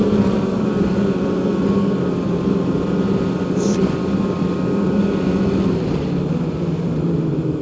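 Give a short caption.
The two-stroke 800 twin of a 2015 Polaris Pro S 800 snowmobile running steadily under way on a trail, heard from the rider's seat.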